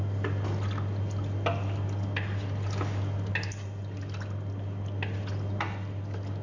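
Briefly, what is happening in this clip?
A wooden spatula stirring chicken in coconut-milk curry in a steel wok.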